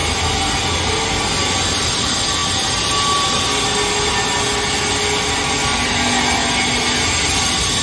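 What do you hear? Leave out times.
Airport luggage trolley rolling across a tiled floor, its wheels giving a steady rolling rattle.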